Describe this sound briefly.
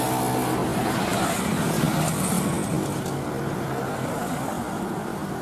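Twin-engine wide-body jet airliner landing, its engines giving a steady rumble.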